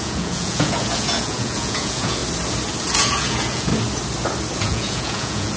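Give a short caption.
Batter sizzling on a hot teppan griddle, with scattered sharp clicks and taps of a metal ladle and utensils as thin rounds of okonomiyaki batter are ladled out.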